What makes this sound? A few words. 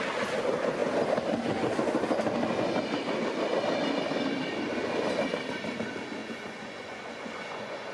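train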